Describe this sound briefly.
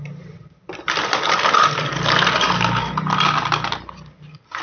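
Small plastic toy kitchen pieces clattering and clicking against each other as hands rummage through a heap and pick pieces out.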